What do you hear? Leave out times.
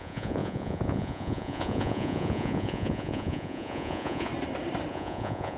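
Short diesel passenger train passing close by.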